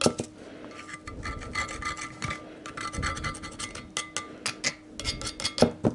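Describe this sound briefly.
Hand-sanding the cast-iron exhaust manifold's flange face with sandpaper.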